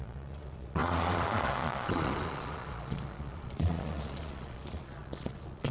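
A basketball hits the basket about half a second in, with a ringing echo that dies away, then thuds a few more times on a hardwood gym floor.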